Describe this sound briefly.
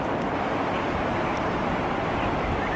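Steady rushing noise of a river flowing.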